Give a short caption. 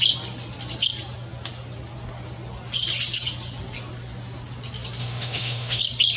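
Golden-winged parakeets chattering.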